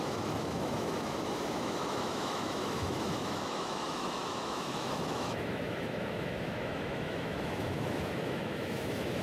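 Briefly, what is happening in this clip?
Ocean surf washing in waves, with wind on the microphone.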